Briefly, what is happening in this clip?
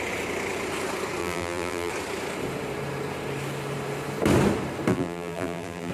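Volvo FE 300 refuse truck reversing.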